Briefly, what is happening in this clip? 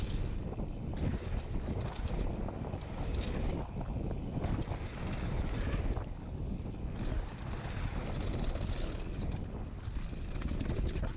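Downhill mountain bike rolling fast over a dirt trail: a steady rumble of knobby tyres and wind rushing over the camera's microphone, with the frame and chain rattling and several sharp knocks as the wheels hit bumps.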